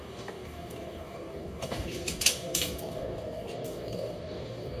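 City street ambience: a steady low hum of traffic, with a few sharp clicks about two to three seconds in.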